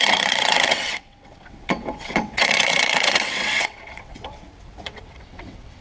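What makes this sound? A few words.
power tool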